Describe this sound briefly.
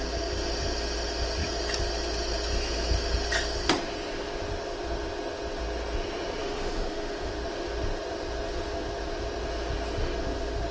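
LaserStar jewelry laser welder humming steadily as it runs.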